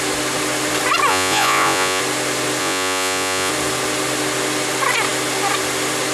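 A few short, high animal calls that bend in pitch: a quick cluster about a second in and one more about five seconds in, over a steady hum.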